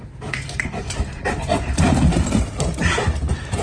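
A Kangal dog panting, louder in the second half.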